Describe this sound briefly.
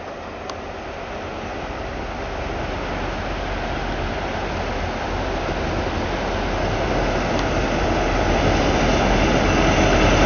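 SŽ class 664 diesel locomotive's EMD two-stroke engine drawing closer with a freight train.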